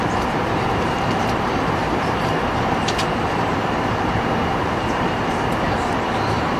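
Steady rush of engine and airflow noise inside the cabin of an Airbus A380-800 descending on approach, from its four Rolls-Royce Trent 900 engines and the air over the wing, with a faint steady whine.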